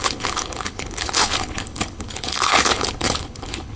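Foil wrapper of a 2021 Panini Optic football hobby pack crinkling and tearing as it is ripped open, in irregular rustling bursts that are loudest about one and a half seconds in and again near three seconds.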